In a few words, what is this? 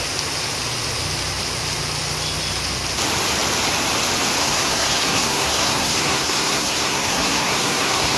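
rain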